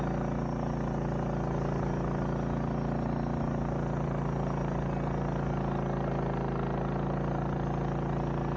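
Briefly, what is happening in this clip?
An engine running steadily at one constant speed, a low hum that holds the same pitch and level throughout.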